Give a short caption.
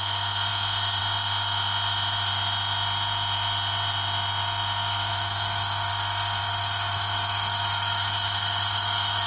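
Electric motor of a home-built friction test rig running steadily while a steel sample, loaded by a 1 kg lever weight, rubs against the spinning shaft in 5W-30 engine oil. The result is a constant metal-on-metal whine with a steady high tone over a low hum.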